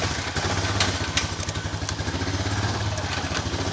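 A four-wheeler (ATV) engine catches right at the start and runs steadily at low revs, with an even, rapid chugging pulse, as the machine begins to back out slowly.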